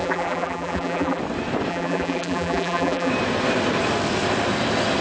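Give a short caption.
Heavy diesel earthmoving machinery, a large hydraulic excavator working with articulated dump trucks, running steadily under load.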